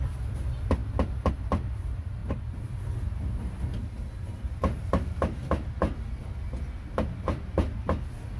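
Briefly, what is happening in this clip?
A cleaver chopping meat on a chopping block.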